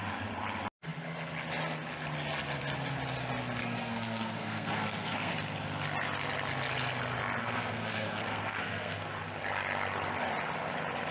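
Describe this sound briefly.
A formation of Supermarine Spitfires flying past, their V12 piston engines a loud, steady, multi-engine drone.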